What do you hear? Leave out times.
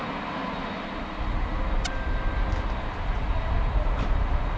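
Boeing 767-300 jet engines running as the airliner rolls out on the runway after landing.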